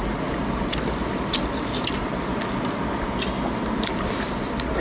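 Close-up chewing of instant noodles, with a dozen or so short sharp clicks and smacks scattered through, over a steady low background hum.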